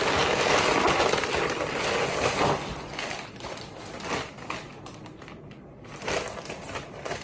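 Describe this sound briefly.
Packaging crinkling and rustling as a mail-order parcel is handled and unwrapped.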